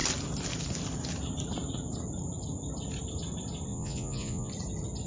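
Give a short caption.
Steady high-pitched drone of insects chirring in the vegetation, unbroken throughout.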